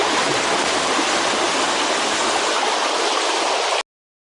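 Steady rush of fast-flowing creek water, cutting off suddenly about four seconds in.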